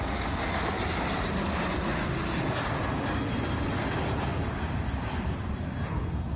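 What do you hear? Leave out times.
Jet engines of a Boeing 737-800 at takeoff power, climbing out overhead.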